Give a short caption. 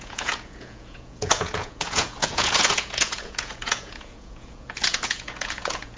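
Close-up crunching while chewing a Candy Corn Oreo cookie, in irregular clusters of sharp crackles.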